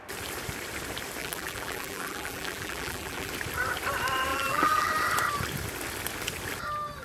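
Lamb pieces sizzling in a large pot, a steady crackling hiss that starts suddenly about half a second in and drops away near the end. A bird calls several times through the middle.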